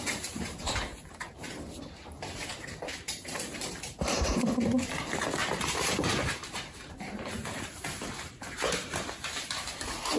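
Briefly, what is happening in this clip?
Papillon puppies at play: light scuffling and clicks of small paws and a toy on a hard floor.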